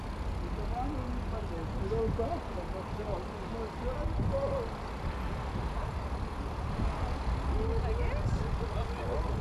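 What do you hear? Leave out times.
Riding noise on a bicycle-mounted camera: a steady low rumble of wind on the microphone and tyres rolling over stone paving.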